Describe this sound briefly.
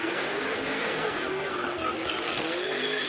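A car doing a burnout.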